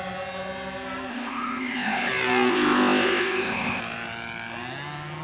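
Radio-controlled model airplane's engine running as the plane makes a low pass. It grows louder to a peak about three seconds in, then fades, its pitch dropping as it goes by.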